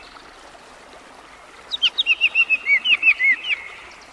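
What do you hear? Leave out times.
A songbird singing four short phrases of quick, high, sweeping notes and trills, with long pauses between them, over a faint steady background hiss.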